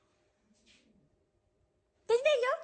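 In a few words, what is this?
dog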